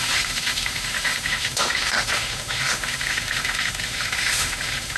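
Smoked chicken wings deep-frying in hot oil, a steady sizzle and crackle, with a few sharp clicks of metal tongs against a foil pan around two to three seconds in.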